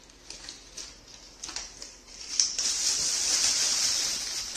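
Clear plastic wrapping crinkling and rustling as it is handled on a hoverboard's wheel. Light rustles and clicks at first, then steady, loud crinkling from about three seconds in.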